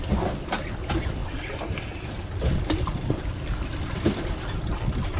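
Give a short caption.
Wind gusting across the microphone on an open boat at sea, with scattered small knocks and clicks.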